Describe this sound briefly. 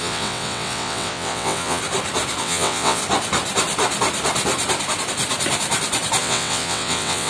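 Coloured pencil shading on paper: faint, quick back-and-forth strokes of the pencil lead across a textbook page.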